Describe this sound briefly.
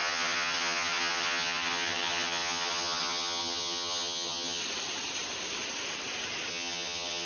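Juney Whank Falls, a small mountain waterfall, rushing steadily as it spills over rock.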